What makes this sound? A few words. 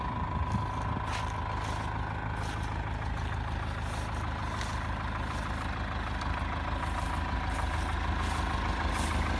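diesel engine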